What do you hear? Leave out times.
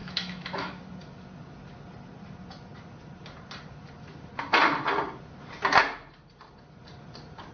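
Metal parts of an Anatol screen printing press clinking and knocking as its screen holder arms are taken off, flipped and refitted by hand: scattered taps and clicks.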